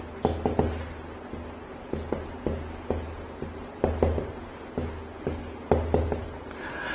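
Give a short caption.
Hand-writing sounds while a graph is plotted: clusters of short taps and knocks of a pen or marker on the writing surface, coming in several bursts with pauses between.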